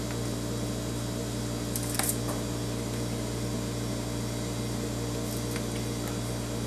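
Steady low electrical hum, with one faint, brief handling noise about two seconds in.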